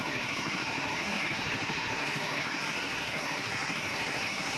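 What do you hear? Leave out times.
Log sawmill running steadily as the carriage feeds a log of red mixed timber through the saw, slicing off a slab.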